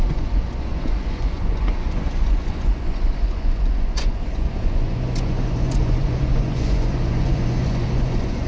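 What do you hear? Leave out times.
Motor vehicle on the move.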